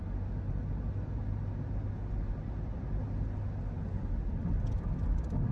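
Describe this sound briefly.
Car driving on a road.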